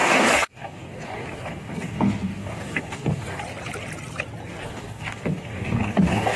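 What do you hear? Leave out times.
Wooden paddles stroking a small wooden outrigger boat through calm water.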